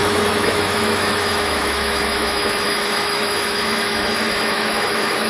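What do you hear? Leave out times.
Cordless drill boring through the smoker's sheet-steel wall.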